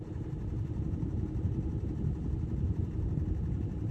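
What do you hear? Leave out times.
Sailboat's inboard engine running steadily, a low drone with a fast even pulse.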